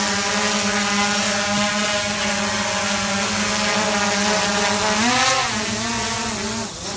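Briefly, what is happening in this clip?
Quadcopter drone's propellers buzzing steadily in flight, one even pitched hum.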